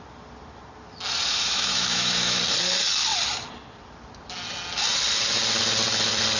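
Cordless drill with a masonry bit grinding into brick to pre-drill holes for wall plugs, in two runs: the first starts about a second in and stops after a couple of seconds, the second starts a little after four seconds and keeps going. The motor's whine climbs in pitch near the end of each run.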